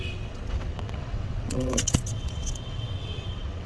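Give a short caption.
Steady low background rumble.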